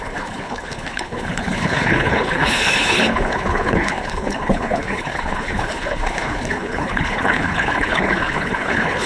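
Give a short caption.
A scuba diver's breathing heard underwater: a steady bubbling, gurgling wash of exhaled air.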